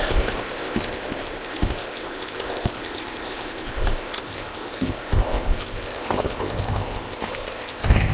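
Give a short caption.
Scrambling on wet rock: irregular scuffs and knocks of boots and gloved hands on stone and rustling gear, with low thumps against the microphone, over a steady rushing background.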